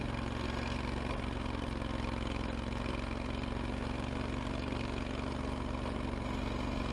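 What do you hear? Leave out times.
Engine of an Ariens Grand Sierra riding tractor running steadily while the tractor pushes snow with a front plow blade.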